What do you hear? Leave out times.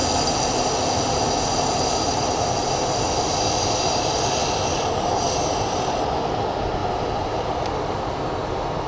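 Lathe spinning a cast-resin turning blank while a hand-held turning tool cuts into it, throwing off resin shavings, over a steady machine noise with a few constant whines.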